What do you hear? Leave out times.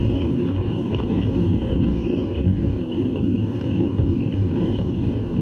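Steady rumble of a bicycle riding up a tarmac lane.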